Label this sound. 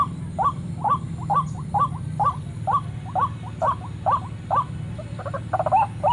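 waterhen call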